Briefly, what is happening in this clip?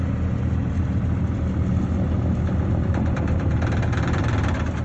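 New Holland C185 rubber-track skid steer's diesel engine running steadily, its note shifting several times as the machine is worked.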